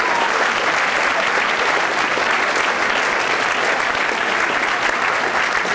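Audience applauding, a dense, steady clapping at the end of a speech.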